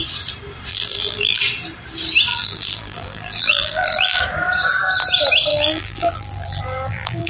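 Birds chirping: short gliding chirps repeated every half second to a second, over a faint steady high-pitched hiss.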